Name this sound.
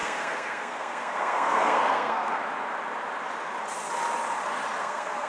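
coach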